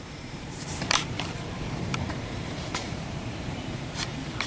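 Hurricane wind rumbling and rain beating against a window glass, heard from indoors, with scattered sharp taps.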